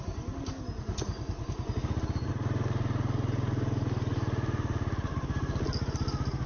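Motorcycle engine running while riding, a steady rapid pulsing that gets louder about two and a half seconds in.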